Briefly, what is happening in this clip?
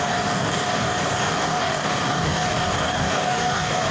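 Electric blower running steadily and forcing air into a homemade waste-oil burner with a 24-hole nozzle, burning a motor oil and gasoline mix with a blue flame: a constant rush with a steady whine.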